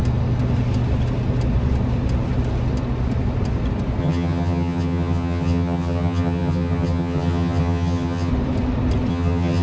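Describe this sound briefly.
Road noise inside a moving car's cabin: a steady low engine and tyre hum that stays even throughout.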